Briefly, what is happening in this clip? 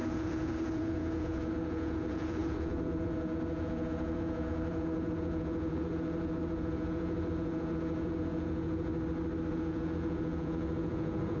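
Amphibious gyroplane's engine and propeller running steadily at climbing power, picked up by a camera mounted on top of the aircraft, with a constant rush of air over it.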